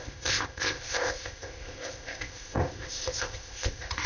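Tarot cards being handled: a few faint, short taps and rustles of cards.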